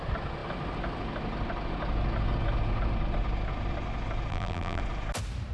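Scania S500 truck's diesel engine idling with a steady low rumble and a light regular ticking about two or three times a second. Near the end it breaks off with a sharp click and fades away.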